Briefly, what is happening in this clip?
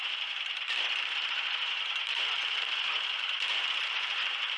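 Small gas engine of a homemade bandsaw sawmill idling with a steady rattle, while a log is rolled onto the mill's steel bunks with several knocks and metal clanks.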